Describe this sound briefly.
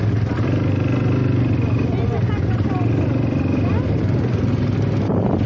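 Quad bike (ATV) engine running steadily close by, with people's voices over it.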